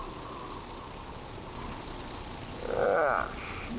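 A 2014 Yamaha Zuma 50F scooter rolling with its engine stalled from running out of gas: only a quiet, steady wind and road noise, with no engine running. A brief pitched sound with a wavering pitch comes about three seconds in.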